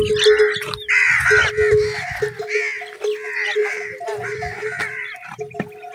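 Crows cawing, a string of harsh calls one after another, over a steady hum.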